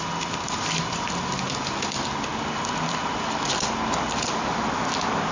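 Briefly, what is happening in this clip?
Fingers spreading and pressing sticky sushi rice over a sheet of nori on a bamboo rolling mat: faint, irregular little clicks and crackles.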